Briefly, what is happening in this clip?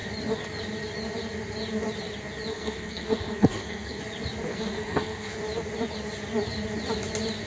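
Tetragonula biroi stingless bees buzzing as they swarm around their wooden hive box, stirred up by the disturbance, over a steady background of insect chirping.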